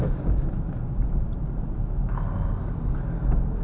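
Inside the cabin of a Renault Clio IV with the 1.5 dCi four-cylinder diesel, engine and tyre noise while driving slowly through town. It is a steady low rumble.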